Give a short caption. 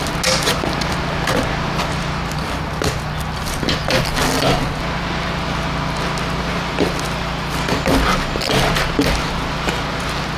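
BMX bike ridden through flatland tricks on pavement: irregular sharp knocks and clacks as tyres, pegs and parts land and rattle, some in quick clusters, over a steady low hum.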